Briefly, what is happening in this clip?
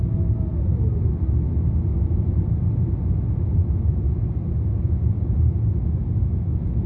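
Inside the cabin of a Boeing 777-300ER on approach with flaps extended: a steady low rumble of airflow and its GE90 engines.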